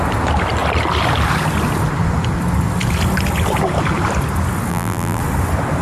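Water sloshing and lapping around a kayak hull, with a few short light splashes or knocks about half a second in and again around two and a half to three and a half seconds in, over a steady low rumble.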